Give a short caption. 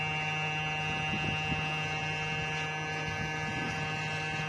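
Hot air rework gun blowing on a phone display panel, a steady whining hum that heats the panel to loosen its adhesive.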